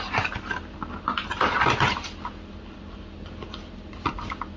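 A run of light clicks and taps from handling a handmade paper box with a magnetic clasp, bunched in the first two seconds or so, then quiet.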